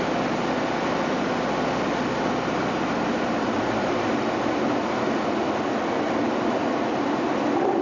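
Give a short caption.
Van's RV-9A's piston engine and propeller running steadily with wind noise, heard from inside the cockpit on the landing approach.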